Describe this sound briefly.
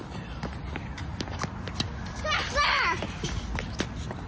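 Tennis balls being struck with a racket and bouncing on a hard court, heard as many sharp pops scattered throughout, mixed with footsteps on the court over a steady low rumble.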